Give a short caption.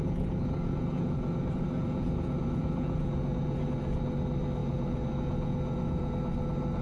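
Airport apron bus running at a steady speed, heard from inside the cabin.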